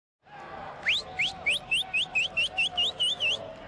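About half a second of silence, then a steady background hum. Over it a bird sings a run of about a dozen short rising whistled notes that come faster as it goes and stop about three and a half seconds in.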